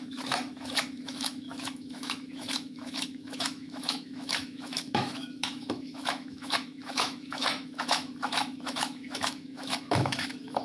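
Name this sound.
prawns being mixed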